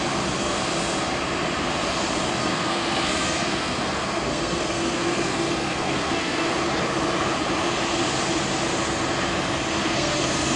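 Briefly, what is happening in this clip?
Jet engines of a taxiing Boeing 747 freighter running at low taxi thrust, a steady roar with a held tone.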